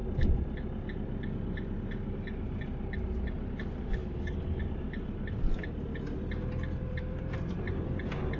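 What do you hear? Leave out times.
Camper van engine running steadily with a low rumble.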